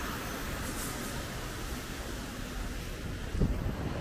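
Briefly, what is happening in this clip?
Road traffic on a busy multi-lane city street, a steady rumble of passing cars.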